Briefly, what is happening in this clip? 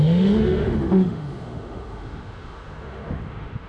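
Four-wheel-drive engines revving hard in bursts as the trucks push through deep mud ruts, the pitch rising and falling with the throttle.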